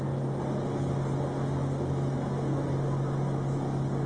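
Boat engine running steadily under way: a constant low hum with a rushing noise over it.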